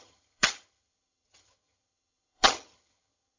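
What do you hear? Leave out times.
Firearm shots.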